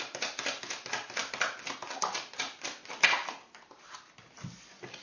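Tarot cards shuffled by hand: a rapid run of crisp card clicks that fades out about four seconds in. A few light taps follow as cards are laid on the table.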